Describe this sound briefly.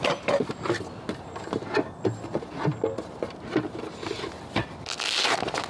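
Handling and unpacking camp gear: nylon pouches rustling and small items knocking and clattering in a series of short sharp sounds.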